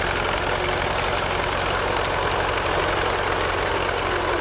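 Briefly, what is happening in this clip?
Engine of a Fordson County crawler bulldozer running at a steady, even speed as the machine pushes soil with its blade.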